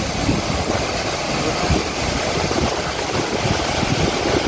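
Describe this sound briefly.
Steady roar of a large waterfall in monsoon flood, heavy muddy water pouring over a cliff into a churning pool.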